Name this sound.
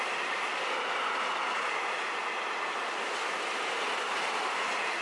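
freight train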